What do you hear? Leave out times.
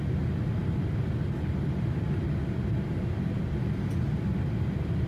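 Steady engine and airflow rumble inside the cabin of an Air Japan Boeing 787-8 on final approach, heard from a seat beside the wing-mounted engine.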